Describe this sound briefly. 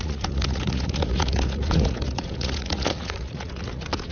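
Wind and falling snow on the microphone in a snowstorm.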